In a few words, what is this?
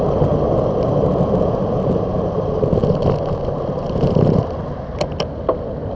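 bicycle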